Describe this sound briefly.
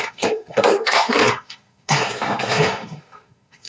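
Hockey card packs being torn open by hand: wrappers ripping and crinkling in a rapid, irregular run of rustles, with packs and cards handled in between.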